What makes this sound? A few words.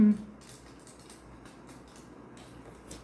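humming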